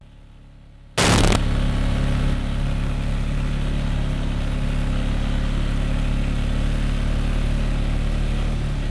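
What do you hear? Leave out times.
ATV engine running steadily and loud while riding, with even low engine tones and rushing noise over them.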